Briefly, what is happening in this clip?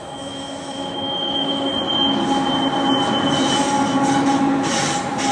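Union Pacific freight train passing close by on a curve: the diesel locomotives' engines run with a steady hum while the wheels give off a steady high squeal on the curve.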